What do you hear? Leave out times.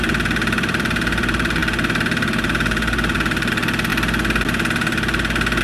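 Motor-driven film projector running steadily: a constant mechanical whir and hum with a low, uneven pulsing throb underneath.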